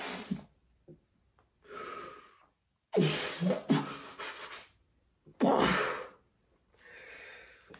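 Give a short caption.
A man breathing hard from effort during a set of one-arm overhead dumbbell triceps extensions.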